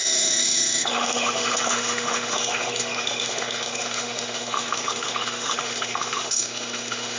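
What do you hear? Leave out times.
Early-1910s L. J. Wing Hypress low-pressure blower running, freshly cleaned and oiled, pushing air out through its brass outlet with a fluttering rush.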